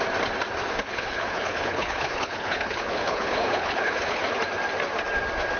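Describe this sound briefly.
A 15-inch gauge live steam miniature train running along, with a steady rumble and clickety-clack from the wheels on the track.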